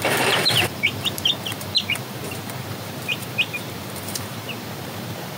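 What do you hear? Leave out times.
Chicks peeping: faint, short, high chirps, scattered and at times in quick little runs, with a few soft rustles.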